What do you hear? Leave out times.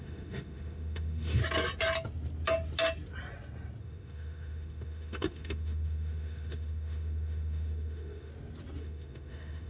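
A steel tire iron clinking and scraping against the steel wheel rim of a Farmall Super A as the stuck tire bead is pried over the rim. Sharp metallic clicks and knocks come at irregular intervals.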